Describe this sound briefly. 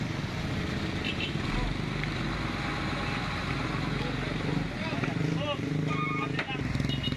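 Diesel truck engines running at low revs, with men's voices talking and calling out over them.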